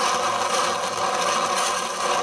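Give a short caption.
Flame of a Donmet 132A micro gas-welding torch hissing steadily while welding a steel water pipe, with small irregular crackles.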